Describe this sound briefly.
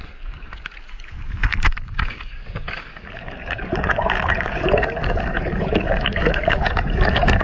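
Creek water gurgling and sloshing right at the microphone, with an irregular low rumbling and scattered small knocks.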